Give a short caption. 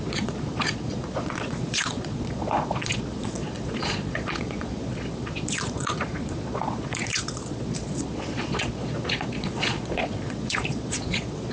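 Close-miked eating sounds: chewing soft chocolate roll cake with cream, with many sharp, irregular clicks and taps as the utensil digs into the cake on the plate.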